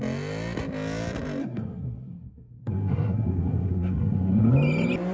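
Sports car engine revving hard during a burnout launch, its pitch climbing, dropping at a shift and climbing again, with a short tyre squeal about four and a half seconds in. Before that, another stretch of revving fades away about two seconds in.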